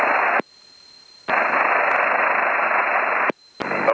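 Aviation VHF radio static heard over the cockpit audio: a short burst of hiss, then a steady hiss of about two seconds, with no voice in it.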